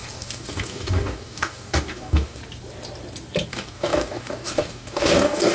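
Hot oil sizzling and popping around egg-battered stuffed chayote fritters in a frying pan, with scattered sharp crackles and a denser burst of crackling near the end.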